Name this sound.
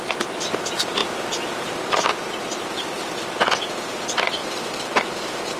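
ink blending tool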